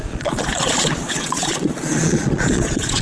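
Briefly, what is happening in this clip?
Bare feet wading through shallow river water over a gravel bed, with irregular splashing and sloshing at each step.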